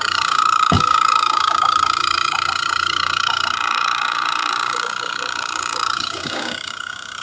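Small DC motor on a homemade correction-tape toy running with a steady high whine that fades out about six and a half seconds in. A sharp knock comes about half a second in.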